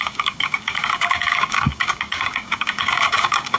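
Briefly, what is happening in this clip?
Rakk Kimat XT.LE mechanical keyboard with PBT keycaps being typed on as a sound test.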